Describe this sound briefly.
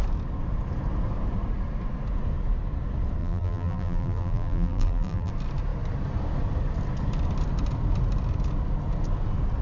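A car heard from inside the cabin while driving on an unpaved dirt road: a steady low engine and tyre rumble, with scattered small clicks and rattles.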